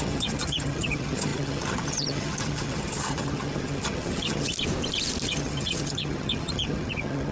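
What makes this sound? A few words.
buzzard chick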